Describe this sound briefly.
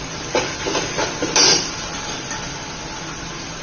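Chopped onion frying in oil in an aluminium kadhai with a steady hiss.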